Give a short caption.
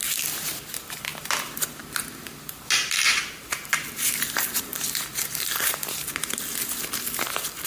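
Pink store-bought slime being squeezed and pulled out of a plastic carrot-shaped container by hand: sticky crackling, popping and crinkling in scattered short bursts.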